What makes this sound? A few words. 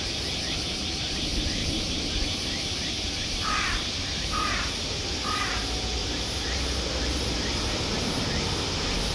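crow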